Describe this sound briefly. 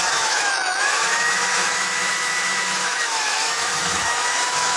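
A drill spinning a wire cup brush against a steel axe head.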